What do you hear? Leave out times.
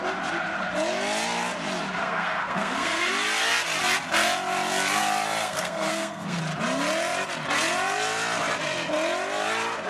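Drift cars sliding with engines revving up and down over and over, over the squeal and hiss of spinning tyres.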